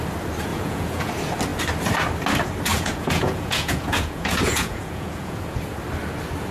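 A quick, irregular run of about a dozen light knocks and clicks over some three seconds: a small hard plastic cup or bowl being knocked and set down against a wooden shelf.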